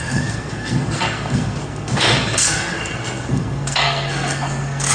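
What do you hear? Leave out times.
Scattered light metallic clicks and knocks as bolts and engine-mount brackets are fitted by hand into a steel ATV frame, left loose for now.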